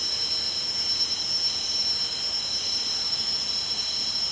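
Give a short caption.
A steady chorus of insects in tropical forest, several kinds trilling at once at different high pitches, one of them in a quick, even pulsing rhythm.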